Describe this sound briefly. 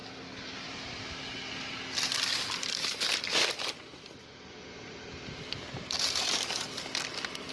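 Rustling and crinkling of a feed bag being handled inside a car, with scattered knocks, over a steady hum from the car.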